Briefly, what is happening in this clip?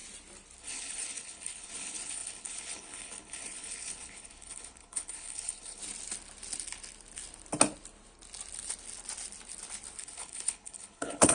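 Plastic packaging and a foil-lined insulated delivery backpack crinkling and rustling as they are handled and unfolded, with a few sharp knocks.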